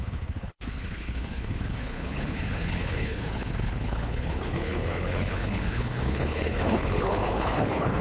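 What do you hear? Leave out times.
Dual-sport motorcycle engine running under helmet-camera wind noise, the revs rising and falling as the bike speeds up and changes gear.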